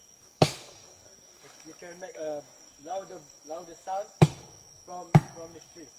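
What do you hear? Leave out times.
A fallen branch struck against the trunk of a buttressed rainforest tree, which acts like a drum. There are six hollow knocks: one alone.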